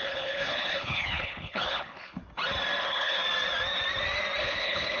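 Electric drive motor and gearbox of a battery-powered ride-on toy tractor whining steadily as it drives. The whine falls away and stops briefly about two seconds in, then starts up again and runs on steadily.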